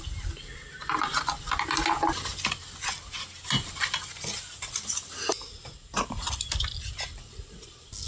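Small scattered clicks, taps and light rattles of hands fitting a new carburettor and its fuel-line fittings onto a string trimmer's plastic engine housing, with a sharper click about halfway through.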